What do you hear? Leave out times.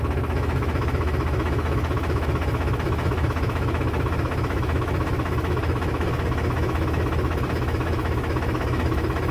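Tractor's diesel engine running steadily, heard from inside the cab.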